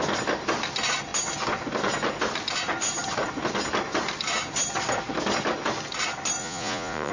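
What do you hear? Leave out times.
Metal clatter of steel door-hinge production.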